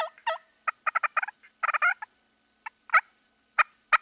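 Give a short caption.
Turkey calling.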